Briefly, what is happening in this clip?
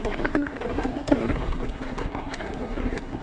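Mountain bike rolling over a rocky trail of loose stones: tyres crunching on gravel, with frequent small clicks and rattles from the bike.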